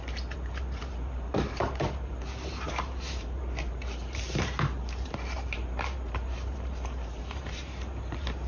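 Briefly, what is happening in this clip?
Small plastic toy-kitchen parts clicking and tapping as they are handled and pressed together, with paper rustling from a sticker sheet; the clicks come scattered, a few louder than the rest. A steady low hum runs underneath.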